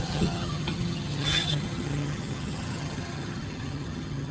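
Street traffic noise: a steady low rumble of passing road vehicles, with a brief sharp higher-pitched sound about one and a half seconds in.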